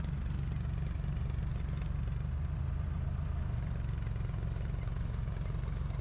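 Massey Ferguson 135 tractor engine running steadily under heavy load, straining against a chained line of tractors that it cannot move.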